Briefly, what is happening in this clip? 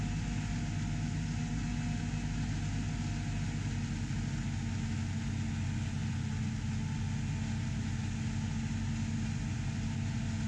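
The diesel engines of a self-propelled forage harvester and a tractor run steadily while chopping corn silage.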